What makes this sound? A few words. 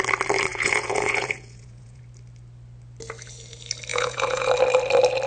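pouring water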